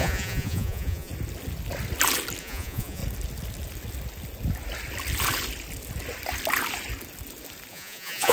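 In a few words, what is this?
waves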